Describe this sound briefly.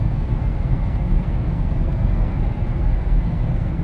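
Steady wind rush and low road rumble inside a Jeep Wrangler driving with the windows down, heaviest in the deep bass.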